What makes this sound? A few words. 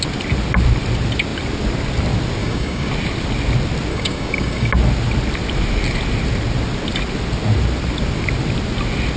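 kayak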